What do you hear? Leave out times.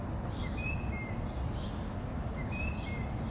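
A bird that the uploader takes for a tufted titmouse singing.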